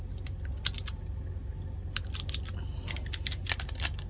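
Handgun magazine being handled and loaded with .380 ACP cartridges for a Ruger LCP II: a run of small, irregular metallic clicks that come faster in the second half.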